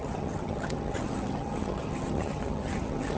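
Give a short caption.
Gloved hands rubbing exfoliating scrub over the skin of a foot: a soft, uneven scratchy rustle of short strokes.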